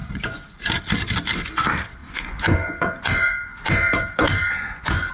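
A series of sharp metallic knocks and clanks on a steel RSJ beam, about a dozen strikes. From about halfway in, the steel rings briefly after each strike.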